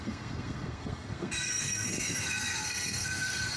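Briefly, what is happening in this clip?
Double-stack intermodal well cars rolling past.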